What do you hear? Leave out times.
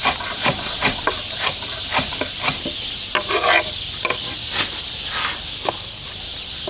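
A chef's knife chopping roasted poblano peppers on a wooden cutting board.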